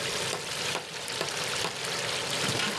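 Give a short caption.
Chicken frying in a large vat of hot oil: a steady bubbling hiss.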